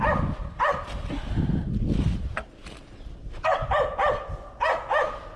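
Squirrel dog barking over and over at a tree, a treeing bark that signals a squirrel up in it. The barks come in a steady string, pause briefly around the middle, then come faster.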